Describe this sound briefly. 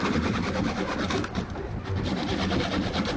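A thin saw blade rasping against areca-root wood as it spins on a lathe, cutting in at the joint between the vase and its mounting block.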